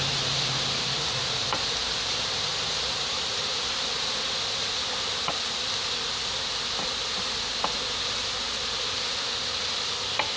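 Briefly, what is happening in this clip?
Honeybees buzzing steadily around the hive entrance, a large number of them hovering and flying in front of the box.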